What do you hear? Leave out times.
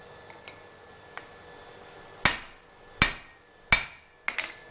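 Blacksmith's hand hammer striking red-hot flat iron at the anvil while a hole is punched (drifted) through the bar.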